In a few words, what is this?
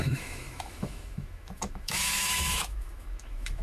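electric screwdriver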